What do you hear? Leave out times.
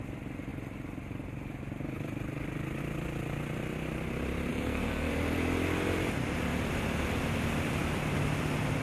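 Adventure motorcycle engine under way.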